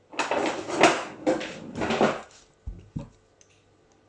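Kitchen handling sounds over a wooden chopping board: a few rustling, scraping strokes, then two dull knocks on the wooden table as something is set down.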